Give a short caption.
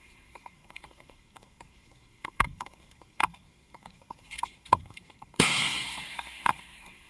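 Centrefire rifle shots on a firing line: about ten loud cracks spread irregularly, each with a long echoing tail, some from neighbouring rifles, with smaller clicks of rifle handling between them.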